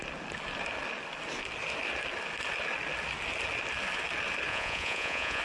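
River water running, a steady even rush, with a couple of faint clicks.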